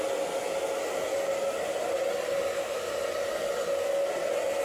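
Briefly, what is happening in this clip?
Handheld hair dryer running steadily, a constant rushing hum with a thin whine, blow-drying a beard. It swells and dips a little in loudness as it is moved around.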